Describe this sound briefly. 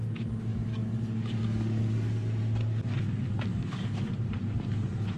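Electric pressure washer running: a steady motor hum under the hiss of the water spray, with scattered sharp ticks and spatters.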